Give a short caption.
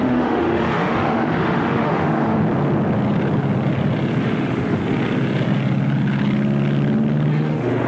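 Propeller aircraft engines droning steadily.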